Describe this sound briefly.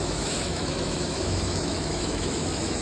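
Egg pakoras deep-frying in a large karahi of hot oil, a steady bubbling sizzle.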